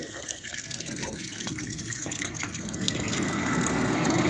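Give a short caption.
Water dripping from a hand-pump spout into a concrete trough while a donkey drinks, heard as many small ticks and drips.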